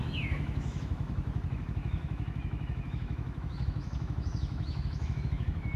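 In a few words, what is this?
vehicle engine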